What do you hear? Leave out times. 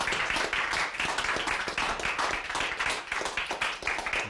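A small audience applauding, many hands clapping densely and steadily.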